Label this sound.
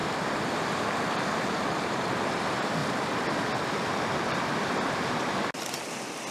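river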